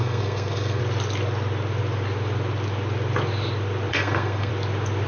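Water pouring into a pan of simmering curry, then a wooden spatula stirring the thick gravy, with one light knock of the spatula against the pan about four seconds in. A steady low hum runs underneath.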